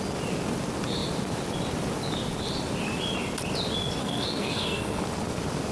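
Wind buffeting the microphone, with birds chirping now and then in short high calls, and a single sharp click about three and a half seconds in.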